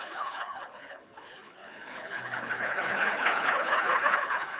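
Theatre audience laughing, dying down about a second in and then swelling again.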